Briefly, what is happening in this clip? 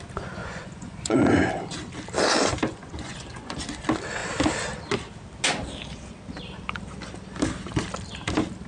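Wet sounds of fingers mixing rice into pork curry on a plate and of mouthfuls being eaten, in several short bursts with small clicks between.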